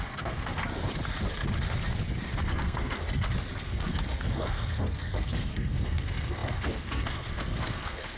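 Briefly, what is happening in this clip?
Downhill mountain bike descending a dirt trail at speed: wind buffeting the camera microphone, tyres running over dirt, roots and stones, with the bike's chain and frame rattling and knocking over the bumps.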